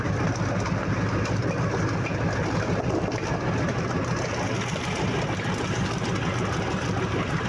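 An engine on board a fishing boat running steadily and loudly at a constant speed, its low drone unchanging throughout.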